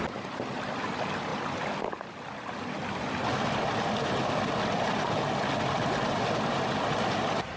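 Rushing water of a shallow mountain stream, growing louder and fuller for about four seconds from midway, as a small waterfall pours over rocks, then dropping back abruptly near the end. A single sharp knock about two seconds in.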